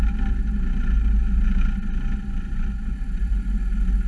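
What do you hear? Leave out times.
Single piston engine and propeller of a Diamond DA-40 NG light aircraft, an Austro AE300 turbo-diesel, running steadily at low taxi power, heard from a camera mounted outside the airframe.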